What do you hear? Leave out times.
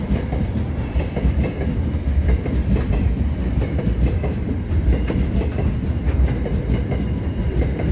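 Freight train of container wagons passing close by at speed: a loud, steady rumble of steel wheels on the rails that runs on without a break.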